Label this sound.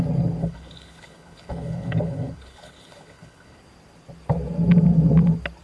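boat paddle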